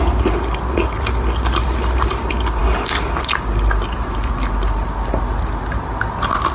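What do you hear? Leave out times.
Close-up chewing and biting of a slice of reheated pizza right at the microphone, irregular wet mouth clicks and crust crunches.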